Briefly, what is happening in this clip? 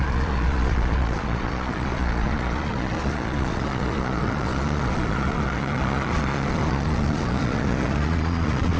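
City street traffic.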